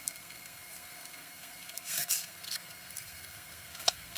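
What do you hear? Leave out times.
Marker pen drawing on paper.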